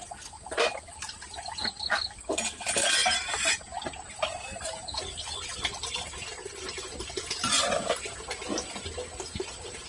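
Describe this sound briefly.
Water being handled.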